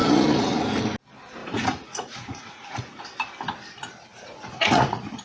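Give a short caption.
Electric screwdriver motor running steadily.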